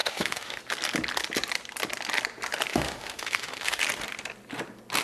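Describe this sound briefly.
Plastic hard-drive packaging crinkling and rustling with many small clicks and a few light knocks, as a 3.5-inch hard drive is handled and unwrapped.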